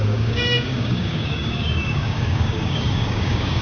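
Steady low rumble of street traffic with faint background voices, and a brief faint horn-like tone near the start.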